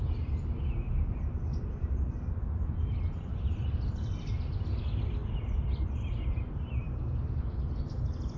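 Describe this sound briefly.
Small songbirds chirping over and over over a steady low rumble of outdoor background noise.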